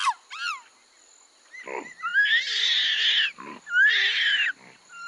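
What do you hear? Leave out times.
Monkeys calling: a string of high screeches and chirping calls, many sliding up and down in pitch.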